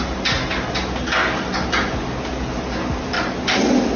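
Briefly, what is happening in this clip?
Plywood box-bed lid being moved by hand on a newly fitted Ebco hydraulic lift. The wood and the lift fittings give irregular knocks and clicks.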